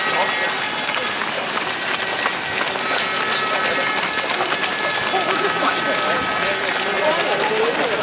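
Footsteps of a large pack of runners on wet asphalt, a steady mass of shoe slaps and splashes, with voices from the crowd.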